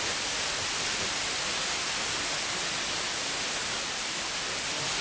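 Steady hiss of an FM radio receiver, here an SDR in wide FM mode, with no station coming through: the noise of a faded or absent VHF FM signal in Sporadic-E reception.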